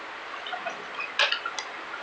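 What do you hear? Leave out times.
A handful of light, irregular clicks and taps as 18-gauge speaker wire is handled and slid along a workbench.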